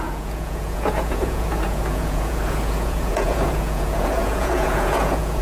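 A few faint clicks of a plastic N-scale passenger car being set down on a rerailer ramp and onto the rails. The loudest click comes about three seconds in, over a low steady hum.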